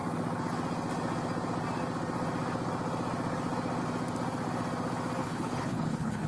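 Off-road vehicle engine running steadily with an even low throb, its pitch shifting slightly near the end.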